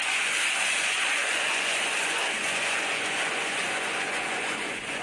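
A car crash: a sharp impact right at the start, then a loud, steady rushing noise. A wailing siren rises and falls near the end.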